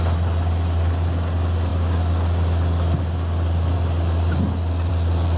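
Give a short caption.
Dresser 100G crawler track loader's engine running.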